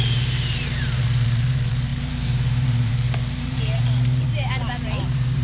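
A high electric whine wavering in pitch, then falling away about a second in: the electric ducted fan of a 90 mm model F-22 jet winding down. Under it a steady low engine drone runs throughout, and a child's voice comes in near the end.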